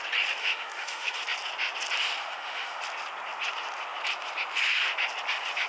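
Jack Russell terrier breathing in short, irregular huffs as it moves about in grass, with faint rustles and small clicks.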